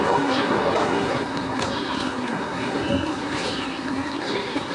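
Outdoor ambience: a steady background hiss with several short high bird chirps and a few sharp clicks, the loudest about a second in.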